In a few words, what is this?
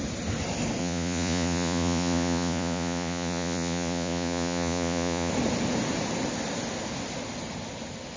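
ocean waves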